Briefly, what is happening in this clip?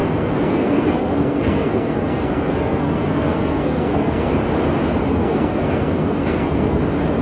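81-717.5P metro car running at speed between stations, heard from inside the carriage: a loud, steady rumble of wheels on rail and running gear.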